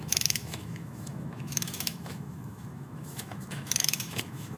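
Ratcheting torque wrench clicking in three short bursts as its pawl ratchets back between tightening strokes on an oil filter.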